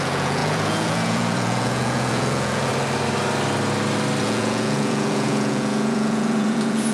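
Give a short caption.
A fire engine's engine running steadily at the scene, a low, even drone.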